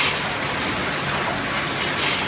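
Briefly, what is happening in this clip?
Industrial production machine running steadily.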